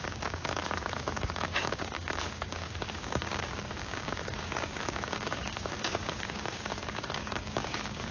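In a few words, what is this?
rain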